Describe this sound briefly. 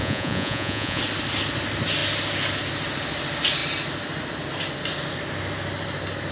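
Steady low mechanical hum under a noisy hiss, with scattered light knocks and clicks.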